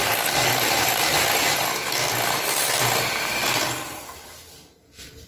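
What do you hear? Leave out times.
Electric hand mixer running steadily, its wire beaters whipping eggs and sugar into a pale, thick foam.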